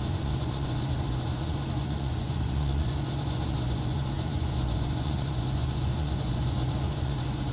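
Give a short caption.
Steady hum of an aquarium air pump, with a constant hiss of air bubbling up through the tank water.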